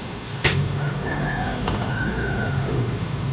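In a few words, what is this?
insect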